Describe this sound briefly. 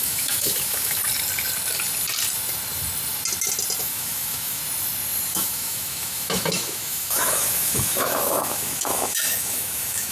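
A metal pot and utensil clinking and scraping as cooked motsu-ni (offal stew) is spooned and poured from one pot into another, in a dozen or so sharp separate clinks.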